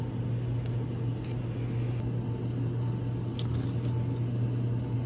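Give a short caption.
A steady, low machine hum with no change in pitch or level.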